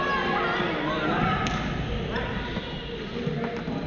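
Indistinct voices of many players echoing in a large gymnasium, with one sharp hit about one and a half seconds in and a few fainter knocks.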